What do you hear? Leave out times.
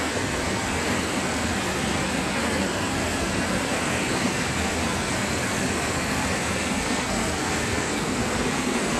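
Flash-flood torrent of muddy water rushing: a loud, steady rush of water.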